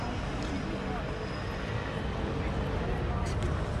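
City street ambience in an open square: a steady low rumble with faint voices of passersby and a couple of short clicks.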